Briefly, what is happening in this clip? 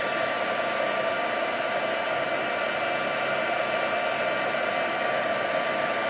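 Handheld embossing heat gun blowing hot air with a steady whine from its fan motor, melting embossing powder to set it on a stamped card.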